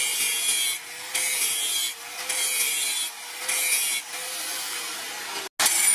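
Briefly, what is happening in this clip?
Angle grinder with a sanding disc grinding a steel knife blade: a steady motor whine under a harsh, gritty grinding noise. The grinding drops away and comes back again and again as the disc is pressed on and lifted off the blade.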